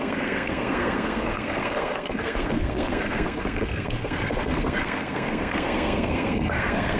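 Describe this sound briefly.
Giant Trance E+3 electric mountain bike being ridden over a rough trail: a steady rush of tyre noise with rattles, and scattered knocks from bumps.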